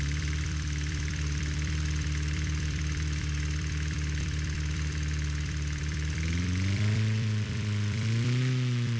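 Large engine idling steadily over a constant hiss, then revving up about six and a half seconds in, its pitch rising and falling a few times before it fades out.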